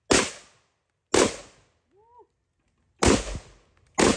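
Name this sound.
gunshot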